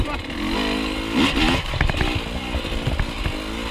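KTM dirt bike engine running at low speed on a rough trail, revving up and dropping back briefly about one and a half seconds in. Sharp knocks from the bike over rough ground.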